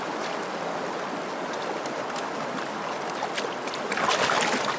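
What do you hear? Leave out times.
Steady rushing noise like running water.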